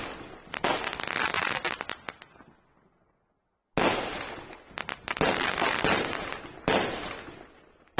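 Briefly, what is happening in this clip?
Fireworks display: long volleys of rapid bangs and crackles from bursting shells, broken off abruptly by short silent gaps several times.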